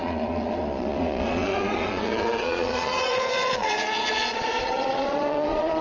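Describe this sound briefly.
Superbike racing motorcycle engine accelerating hard under full throttle. The pitch climbs in each gear and drops sharply at each upshift, with several gear changes, each gear held longer than the last.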